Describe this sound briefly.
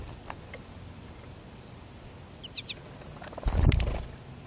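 American goldfinches at a clear plastic seed feeder: light taps and clicks of pecking at the seed, and a few faint, short, high chirps.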